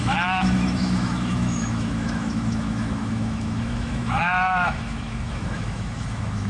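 A Katahdin lamb bleating twice, two short calls about four seconds apart, the second slightly longer.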